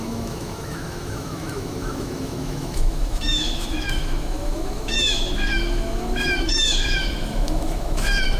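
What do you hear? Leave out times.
Woodland ambience with birds calling: scattered short high chirps.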